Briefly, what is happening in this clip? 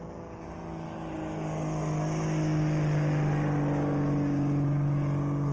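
2000 Dodge Ram's 5.9-litre Cummins turbodiesel straight-six running flat out while pulling a sled.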